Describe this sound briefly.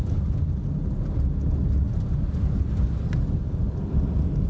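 A car driving, heard from inside the cabin: a steady low rumble of engine and tyres on a road covered in mud and storm debris, with scattered sharp clicks.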